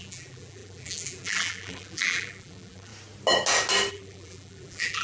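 Eggs tapped against the rim of a glass mixing bowl to crack them: several light knocks and clinks, two close together about three and a half seconds in with a brief glassy ring.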